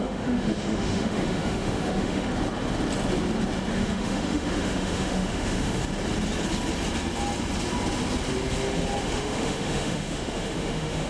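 ČD class 749 diesel locomotive's engine running steadily with a constant low hum.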